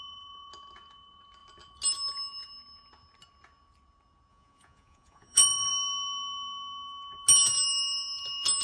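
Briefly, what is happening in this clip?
Chrome tap-top service bells (desk bells) struck by cats' paws, about ten clear dings at uneven intervals, each ringing out slowly.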